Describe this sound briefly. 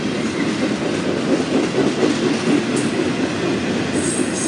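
Double-stack container freight train rolling past, its well cars making a steady rumble of steel wheels on rail.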